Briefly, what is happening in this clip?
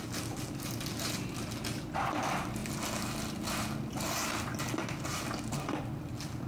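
Close-miked chewing of a rice ball with crunchy pork cartilage (odolppyeo), with irregular crunches and clicks as the cartilage is bitten through, and some plastic-glove crinkling. A faint steady hum lies underneath.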